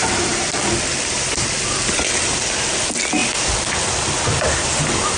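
Chicken frying in hot oil: a steady sizzle with scattered, irregular pops and crackles.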